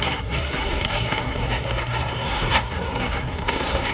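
Bicycle tyres rolling over a rough paved path: a steady scraping hiss over a low rumble, with the hiss brightening briefly twice.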